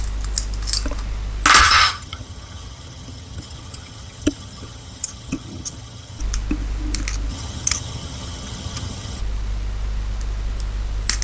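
Small metallic clicks and scrapes from a brass Abloy Easy disc-detainer cylinder lock being handled: a key turned in the cylinder, then a precision screwdriver worked at its back. A louder half-second rasp about one and a half seconds in stands out among the scattered clicks.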